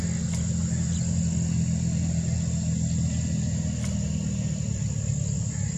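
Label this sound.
engine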